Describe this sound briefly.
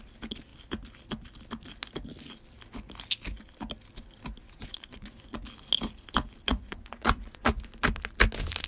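Crunchy slime packed with beads being kneaded and pressed by hand: a continuous stream of small crackles and pops.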